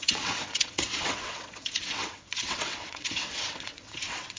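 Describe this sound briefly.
A hand mixing a dry, crumbly budgie soft-food mix of egg food, chopped vegetables, seed and sweet corn in a plastic tub: irregular rustling strokes.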